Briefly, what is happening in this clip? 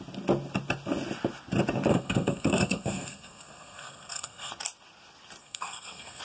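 Fabric scissors snipping through layered fabric, with the cloth rustled and shifted on a tabletop.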